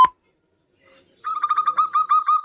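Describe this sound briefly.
Zebra doves (perkutut) cooing.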